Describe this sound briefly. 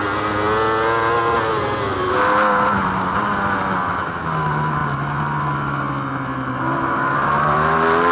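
Onboard sound of a BMW M 1000 RR superbike's inline-four engine at racing speed, its revs rising and falling through gear changes and corners.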